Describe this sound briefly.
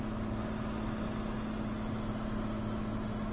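Cirrus SR20's six-cylinder Continental engine and propeller droning steadily, heard inside the cabin, with the engine throttled back to about 2170 rpm.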